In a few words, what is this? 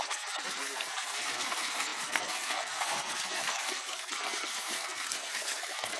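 water pouring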